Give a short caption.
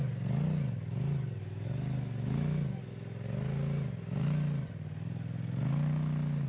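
Side-by-side UTV engine revving up and down in repeated throttle bursts while crawling over a rocky trail, with scattered knocks and scrapes.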